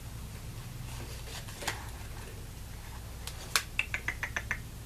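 Makeup brush being taken out of its retail packaging: a few faint clicks, then a quick run of about seven small ticks near the end, over a low steady hum.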